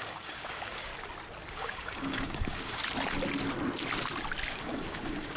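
Shallow seawater sloshing and splashing as a bamboo pole is worked into the seabed by someone wading, with a few sharp splashes in the middle.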